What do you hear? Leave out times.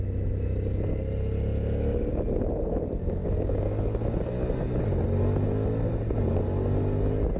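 Suzuki V-Strom 1000 XT's 90-degree V-twin with an Akrapovic exhaust, heard from the rider's helmet while riding. The engine note rises in pitch several times and drops back between, as the bike pulls through the gears.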